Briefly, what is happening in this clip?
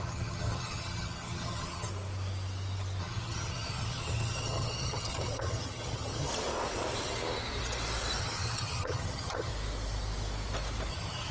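Electric radio-controlled mini cars racing on an asphalt track: a faint wavering high whine from the motors, with several sharp clicks and knocks scattered through, over a steady low hum.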